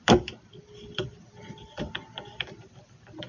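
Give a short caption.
Irregular plastic clicks and knocks from an optical disc being handled by its hub at a disc repair machine, about seven in all.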